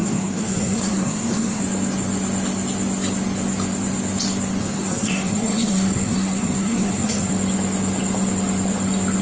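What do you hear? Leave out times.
Close-up eating sounds.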